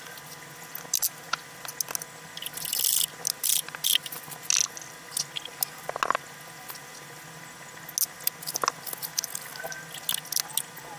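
Close-up wet handling sounds of cleaning a coin: scattered small clicks and a few short rustling bursts as soap foam is cleared from the coin, with one louder knock about six seconds in. A faint steady hum runs underneath.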